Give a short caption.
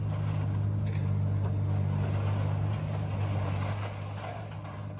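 Tracked excavator's diesel engine running steadily at a working pace.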